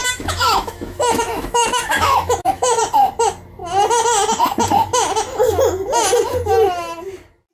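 A small child laughing in repeated high-pitched peals, stopping shortly before the end.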